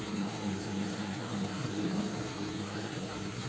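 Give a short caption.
Steady machine hum with an even hiss, holding at one pitch without change.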